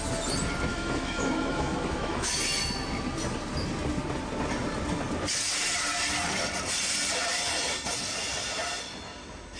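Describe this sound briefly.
Passenger train rolling slowly over curved track and points.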